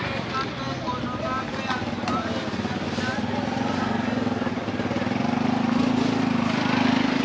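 A motorcycle engine running steadily, its hum growing louder from about halfway through, with people's voices in the background.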